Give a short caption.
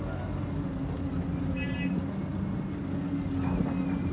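Heavy diesel engine of earthmoving machinery running steadily under load.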